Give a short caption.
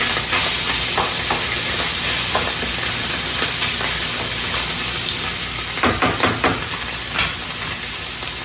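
Ground meat and diced bell peppers sizzling in a skillet.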